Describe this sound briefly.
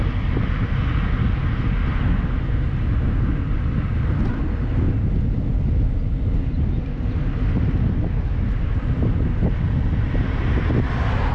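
Wind buffeting the microphone of a handlebar-mounted GoPro action camera on a moving bicycle, a steady loud low rumble.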